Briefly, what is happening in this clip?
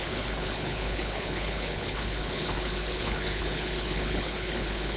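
Belt-driven wood lathe running steadily, its motor and drive belt giving a continuous low hum.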